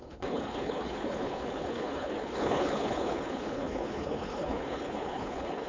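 Handheld gas brazing torch burning steadily, a continuous rushing hiss of flame that comes in abruptly about half a second in. The flame is heating small metal parts to brazing temperature while brazing rod is fed in.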